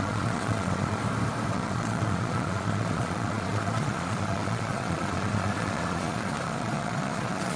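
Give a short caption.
Cessna 172's piston engine and propeller running at low power in the cockpit on short final.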